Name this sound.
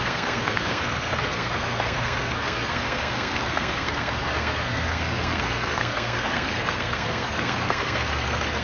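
rain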